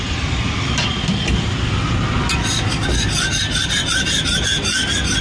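A flat metal spatula scraping across a dosa griddle to clear off leftover batter and masala. A few sharp metal taps come about a second in, then quick, evenly spaced scraping strokes, about three a second, from halfway on.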